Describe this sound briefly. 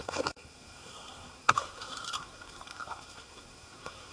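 Scattered knocks and clicks of tackle and gear being handled aboard a small fishing boat, with quiet between.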